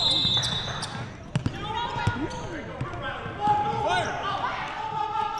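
A basketball dribbled on a hardwood gym floor, heard as a few sharp thuds, against indistinct voices of players and spectators.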